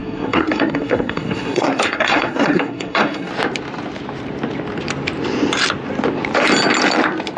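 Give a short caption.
Scattered metallic clicks and knocks from a new stainless-steel shroud's T-ball terminal being seated in its fitting on an aluminium mast and its bolt tightened.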